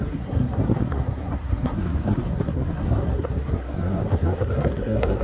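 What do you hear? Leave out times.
Steady low rumble of a moving train with frequent short clicks, and wind on the microphone.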